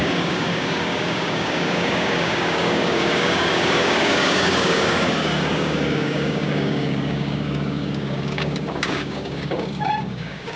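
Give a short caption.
A four-wheel-drive ute's engine working steadily as it tows a heavy boat trailer through soft sand.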